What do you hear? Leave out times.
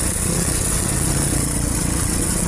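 Trials motorcycle engine running on a rough forest trail, its pitch wavering with the throttle.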